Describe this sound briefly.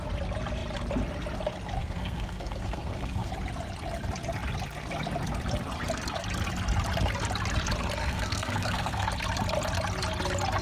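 Water trickling and splashing steadily into a small garden pond from the outflows of a bog filter and aquaponics setup, including two watering-can spouts pouring into the water.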